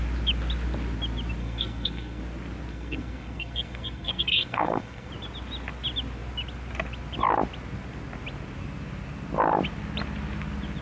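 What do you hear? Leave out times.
A brood of chicks peeping with many quick, high, soft chirps.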